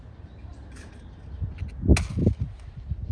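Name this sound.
knocks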